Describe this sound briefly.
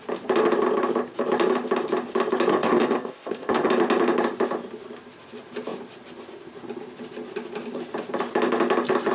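Bristle brush scrubbing and dabbing oil paint, rasping against the palette and painting surface in uneven bursts.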